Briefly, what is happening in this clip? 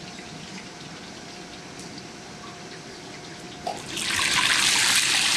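Squid marinated in red vinasse deep-frying in a wok of hot oil.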